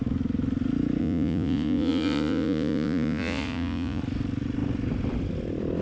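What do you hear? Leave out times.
Dirt bike engine running under throttle while riding a loose gravel trail.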